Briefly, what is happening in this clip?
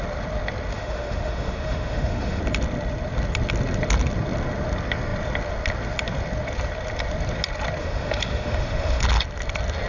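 Riding noise from a bicycle on the move: a steady low rumble with frequent small clicks and rattles.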